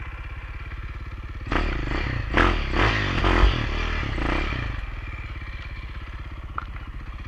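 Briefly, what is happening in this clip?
KTM trail bike engine running and revving up and down over rough ground.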